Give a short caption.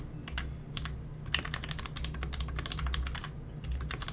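Fast, continuous typing on a Logitech G513 mechanical keyboard with lubed Romer-G tactile switches and three layers of foam inside the case, a mod meant to make it less noisy. Keystrokes run densely, thinning briefly a couple of times.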